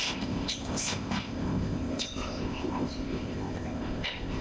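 Busy buffet restaurant din: a steady low rumble of background voices and activity, with several sharp clinks of dishes and serving utensils.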